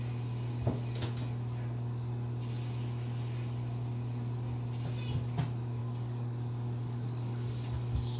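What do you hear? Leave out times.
Steady low electrical hum, with a few faint taps and clicks now and then.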